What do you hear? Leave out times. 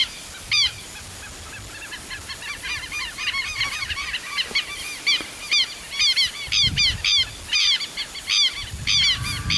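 Birds calling: rapid, repeated short harsh calls in two long bouts.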